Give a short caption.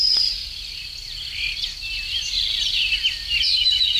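A chorus of birds chirping and twittering, fading in from silence, with a thin steady high note running beneath the calls.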